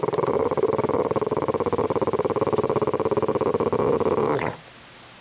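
Boston Terrier growling at a fly: one long, continuous rattling growl that breaks off suddenly about four seconds in with a short rising note.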